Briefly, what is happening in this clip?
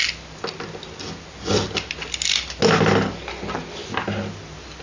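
Tools handled on a wooden workbench: a metal straightedge and a snap-off utility knife set down and shifted.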